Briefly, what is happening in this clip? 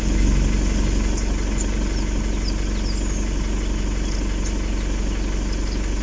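Short high-pitched chirps and calls over quiet bush background.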